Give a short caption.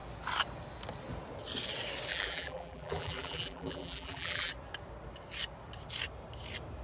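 A steel brick jointer is rubbed along fresh mortar joints in a brick wall, making a run of short, rasping scrapes as the joints are tooled.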